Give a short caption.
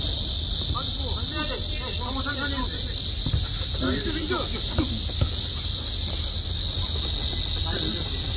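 A steady, high-pitched drone of insects, with distant shouts from players and a few sharp knocks.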